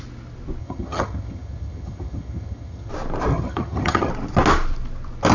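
Clear plastic Rubik's Magic puzzle tiles and their strings being handled on a desk: light scattered clicks and rustling, getting busier in the second half, with a couple of sharper clicks of tiles knocking together near the end.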